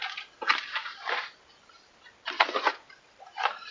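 Soft rustling and scraping of comic books in plastic bags with backing boards being handled and swapped, in a few short bursts.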